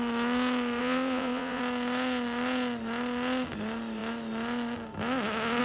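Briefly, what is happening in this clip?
Jaguar Mk1's straight-six engine held at high revs through a burnout.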